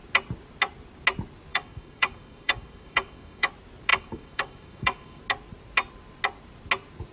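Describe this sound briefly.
Table clock ticking: a steady run of evenly spaced, sharp ticks.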